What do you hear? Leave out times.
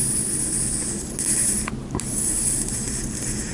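A vape cartridge pen being hit.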